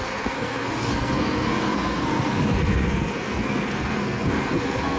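Off-road 4x4 engine running steadily as a stuck vehicle is pulled out during a trail recovery.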